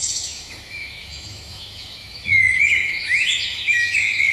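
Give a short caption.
Birdsong.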